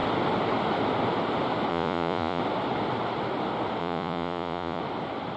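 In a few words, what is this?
stream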